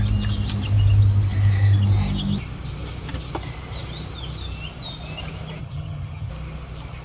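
Small birds chirping outdoors in short, repeated rising and falling calls. A steady low hum sounds under them for the first two and a half seconds and then stops.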